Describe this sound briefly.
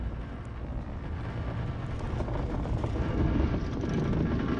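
Wind blowing on the microphone and the rumble of a Riblet center-pole double chairlift on the move, the haul rope and chair running over a tower's sheaves.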